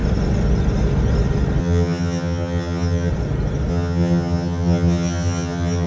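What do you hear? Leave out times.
Engine and road noise of an old vehicle heard from inside the cab while driving: a steady, loud low rumble with hiss.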